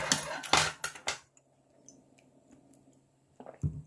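A quick run of clinks and taps of eating utensils on tableware, packed into the first second and a half, then a brief low sound near the end.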